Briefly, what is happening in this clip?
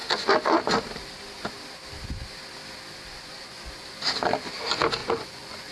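Cardboard model-kit box being handled and turned over, giving five short bursts of scraping, rustling and tapping over a steady hiss.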